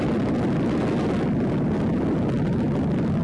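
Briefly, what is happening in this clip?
Steady drone of an aircraft in flight, heard from on board.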